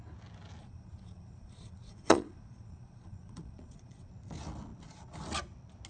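Fillet knife cutting along a small pompano's backbone on a cutting board, the blade scraping and rasping against bone and board. There is one sharp knock a little over two seconds in and two louder scrapes near the end.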